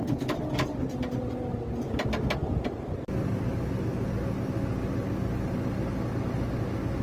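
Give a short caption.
Diesel engines of a farm tractor and a combine harvester running.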